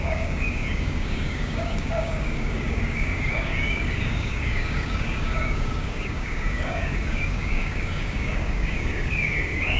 (binaural) morning sounds spreading over the city of Funchal. fantastic, liquid sounding bed of bird chirps.